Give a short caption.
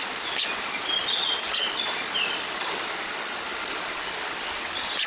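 Outdoor village ambience: a steady background hiss with small birds chirping briefly a few times, and three sharp clicks spread through it.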